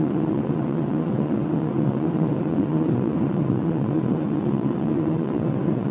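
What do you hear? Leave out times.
Steady road and engine noise of a car driving, heard from inside the car, with a faint steady hum above it and no change in level.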